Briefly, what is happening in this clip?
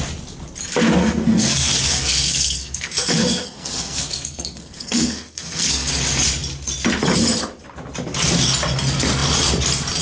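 Broken ceramic tile and concrete chunks clattering and scraping as they are gathered by hand off the floor and dropped into a plastic bucket, in irregular bursts of clinks and knocks.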